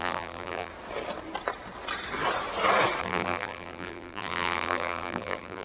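Hockey skate blades carving and scraping the ice in repeated swells of hiss, one every second or two, with a few sharp clicks of the stick blade on the puck.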